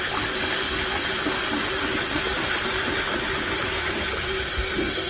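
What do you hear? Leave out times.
Kitchen tap running steadily into a stainless-steel strainer of split dal in a sink, the water splashing as a hand swishes the grains to rinse off the dirt.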